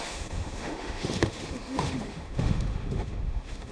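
Water splashing and sloshing at the side of a boat as a large bass thrashes at the surface and a man reaches into the water to grab it, with wind on the microphone. A sharp knock comes about one and a half seconds in.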